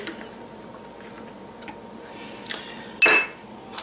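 Small glass jar being handled and set down: a light click near the start, then one sharp clack with a brief ring about three seconds in as the jar lands on the counter.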